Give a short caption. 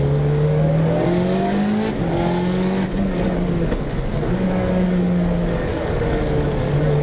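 Tuned, roughly 500 hp Lancia Delta Integrale 16v's turbocharged four-cylinder engine at full effort on track, heard onboard: the revs climb hard several times and drop back sharply between pulls, with longer lower stretches in between.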